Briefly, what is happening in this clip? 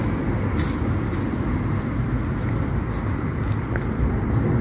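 Steady low wind rumble on the phone's microphone outdoors, with a few faint, short, high bird chirps.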